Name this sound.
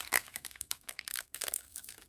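foil wrapper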